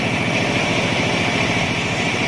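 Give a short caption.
Bandsaw sawmill running steadily without cutting, a machine drone with a steady high whine.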